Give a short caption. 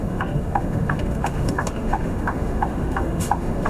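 Scania coach running at road speed, heard from inside the cab as a steady low engine and road rumble.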